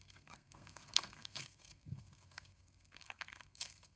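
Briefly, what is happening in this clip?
Clear green glue slime with sharp plastic diamond beads mixed in, squeezed and kneaded by hand.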